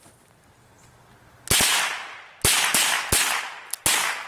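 Semi-automatic Mossberg International .22 rifle firing five shots in quick succession, the first about one and a half seconds in and the other four about half a second apart, each shot trailing off in a short echo.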